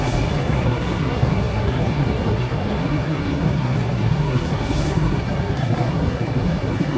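Alstom Metropolis C830C metro train running into a station platform, heard inside the car by the doors: a steady rumble with faint steady whines above it. A brief hiss comes about four and a half seconds in.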